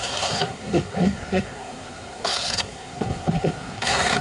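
Arc of a stick (shielded metal arc) welder laying short tack welds on square steel tubing, heard as three brief bursts of crackling and hissing about two seconds apart. A few soft, dull knocks fall between the bursts.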